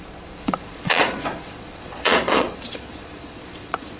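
Vise grips being reclamped on the trailing edges of a fiberglass cowl: two sharp clacks about a second apart, the first the louder, with a few small clicks of handling.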